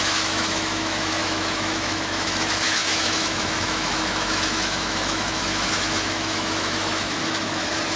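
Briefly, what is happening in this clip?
Self-loading concrete mixer's diesel engine running steadily under load as the machine works its loading bucket and moves.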